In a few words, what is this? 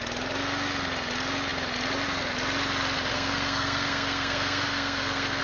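lawn mower engine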